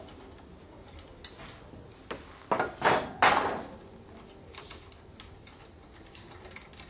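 Metal clicks and clinks of a spanner working the steel screws and nuts that hold the actuator bracket to a butterfly valve, as they are loosened and taken off. A short cluster of louder metal clatter comes about halfway through, with faint ticks of metal parts after it.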